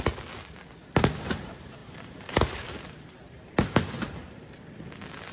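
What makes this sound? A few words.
fireworks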